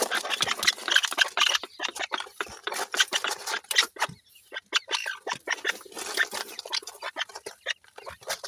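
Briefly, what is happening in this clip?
Francolin hen clucking and chicks cheeping as they forage on gravel.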